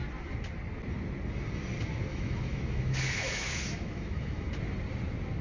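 Heavy truck towing a coal wagon rolling slowly down a steel ferry ramp, its diesel engine running low and steady. A short burst of air-brake hiss comes about three seconds in, with faint knocks every second or so.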